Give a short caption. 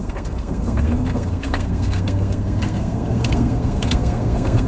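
Car engine running as the car drives slowly, heard from inside the cabin; its hum rises and falls in pitch several times as the car speeds up and eases off. Scattered light clicks and rattles run over it.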